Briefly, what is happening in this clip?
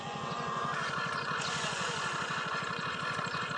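Toy RC excavator's small electric motors and gearboxes whirring as the boom lifts and the bucket curls, over a steady buzzing hum.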